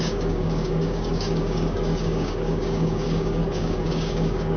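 A steady low hum, like a running appliance or fan, with a few faint light ticks and rustles over it.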